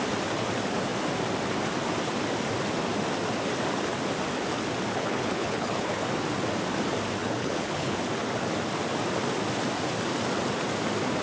vianden, small dam
On a small dam. The sound of the water rushing down the dam wall as a small water fall. In the background a group of ducks. A dog barking in the more far distance and some cars passing by on the riverside roads.
Vianden, kleiner Damm
Auf einem kleinen Damm. Das Geräusch des Wassers, wie es die Kante wie ein kleiner Wasserfall hinabrauscht. Im Hintergrund eine Gruppe Enten. Ein Hund bellt in etwas weiterer Entfernung und einige Autos fahren auf den Uferstraßen vorbei.
Vianden, petit barrage
Sur un petit barrage. Le bruit de l’eau qui traverse le mur du barrage en formant une petite chute d’eau. Dans le fond, on entend un groupe de canards. Plus loin, on entend un chien aboyer et des voitures roulant sur les routes qui longent la rivière.
18 September 2011, ~15:00